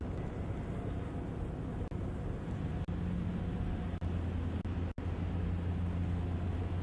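Steady low engine drone over wind and water noise, growing louder about two and a half seconds in. The sound cuts out for an instant just past four and a half seconds in.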